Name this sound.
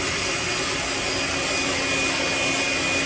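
heat gun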